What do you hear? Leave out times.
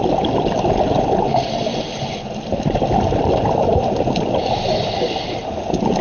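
Muffled underwater noise heard through an action camera's waterproof housing.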